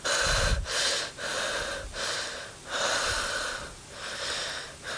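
A young man breathing heavily in a run of quick, ragged breaths, panting in distress. The first and loudest breath comes about half a second in, with a low boom.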